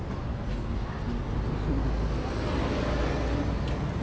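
Street background noise: a steady low rumble of traffic, with faint voices in the background.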